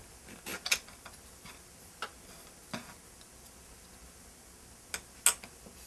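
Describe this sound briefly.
Scattered faint, irregular clicks and taps of a clay blade and fingers on a work tile while a small piece of raw polymer clay is trimmed.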